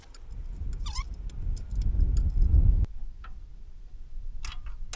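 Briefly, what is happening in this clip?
Metal hand tools and brake fittings clinking and jangling in scattered sharp clicks as a brake hose fitting is worked loose.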